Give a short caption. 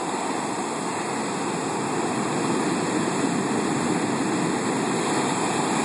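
Storm-surge surf breaking offshore and washing up a sandy beach.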